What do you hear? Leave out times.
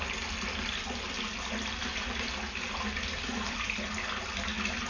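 A steady, even rushing noise, like running water or hiss, with faint scattered clicks and scrapes of a spatula on a nonstick wok as the food is slid out onto a plate.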